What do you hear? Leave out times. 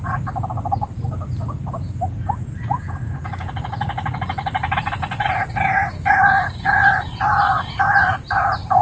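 White-breasted waterhen calling.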